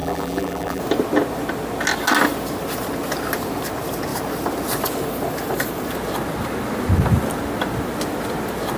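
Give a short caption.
Light metallic clicks and clinks of hand tools and bolts being worked into an engine's intake manifold, bunched in a short flurry early on and again later.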